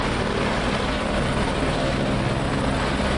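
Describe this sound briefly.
Eurocopter AS350 Écureuil light turbine helicopters running at close range: a steady turbine whine over the beat of the main rotor.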